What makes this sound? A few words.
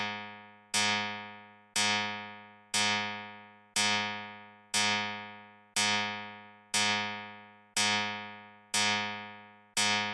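test tone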